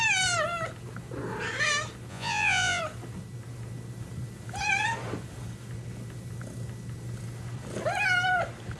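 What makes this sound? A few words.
cat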